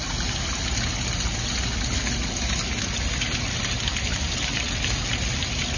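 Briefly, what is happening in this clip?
Steady rush of running water, trickling and splashing into a pond.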